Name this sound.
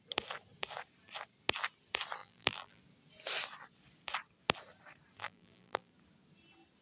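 clicks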